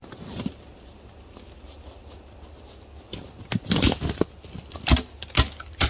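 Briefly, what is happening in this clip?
Machete blade working through wood.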